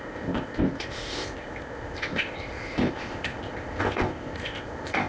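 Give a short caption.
Two people sucking and biting into lemon wedges: a scattering of short, sharp slurps and mouth clicks, about seven in all, over a steady low hum.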